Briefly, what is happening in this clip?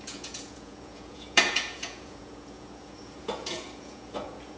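Hand hex driver tightening an M5 screw into a hammer nut on an aluminium extrusion frame.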